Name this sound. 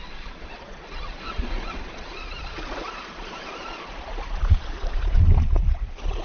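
wind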